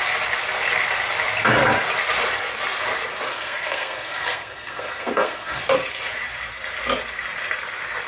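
Chicken pieces sizzling in hot sunflower oil and tomato sauce in a steel pot while being stirred with a wooden spatula. A sharp knock comes about two seconds in, and a few lighter knocks follow later on.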